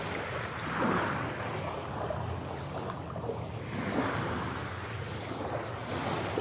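Ocean surf: waves breaking and washing up a beach in a steady hiss that swells and fades, loudest about a second in.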